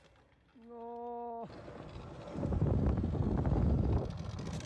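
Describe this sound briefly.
Stunt scooter wheels rolling with a loud rumble over pavement and wooden decking, with sharp clacks of the deck and wheels striking ledges and the ground several times.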